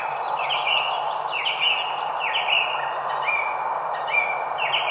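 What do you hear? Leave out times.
Songbirds singing: many short high chirps and whistles over a steady background hiss.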